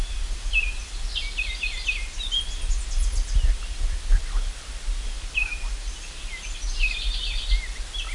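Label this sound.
songbird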